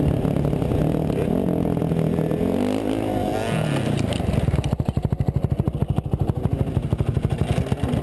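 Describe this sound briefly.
Honda CRF450 dirt bike's single-cylinder four-stroke engine running hard, its pitch climbing and falling as the rider accelerates and shifts, heard close with wind on a helmet microphone.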